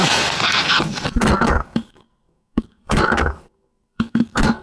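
Shotgun shots at flying geese, picked up by a gun-mounted camera: a string of sharp thumps, several close together, separated by sudden dead silences.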